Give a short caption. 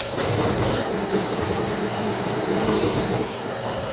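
Shower spray running steadily.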